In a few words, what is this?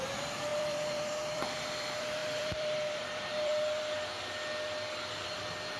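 vacuum cleaner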